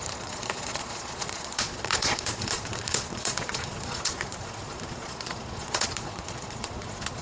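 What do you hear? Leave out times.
Small kindling fire of bark curls and thin split sticks crackling: a faint steady hiss with scattered light ticks.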